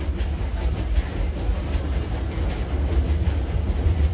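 Passenger car of a narrow-gauge train rumbling and clicking along the track, heard from aboard. A steady low rumble runs throughout, with scattered light clicks from the wheels.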